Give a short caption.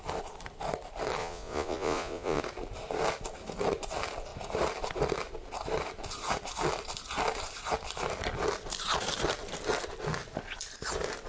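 A person biting into and chewing matcha-dusted shaved ice, with dense, continuous crunching and crackling throughout.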